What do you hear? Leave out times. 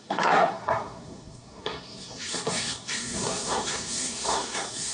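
Hands rubbing and pressing on a man's scalp, hair and neck during a head massage: irregular short rustling rubs.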